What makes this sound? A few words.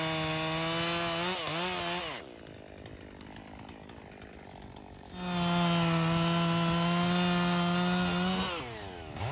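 chainsaw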